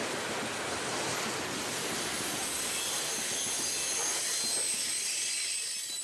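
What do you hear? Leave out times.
Full-size BNSF freight train rolling past: steel wheels clattering along the rails.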